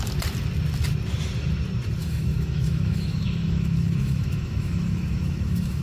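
Steady low rumble, with a few faint clicks and a brief faint falling squeak about two and a half seconds in.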